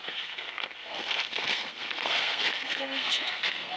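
Plastic liner of an opened feed sack crinkling and rustling as it is handled, an uneven crackle of plastic.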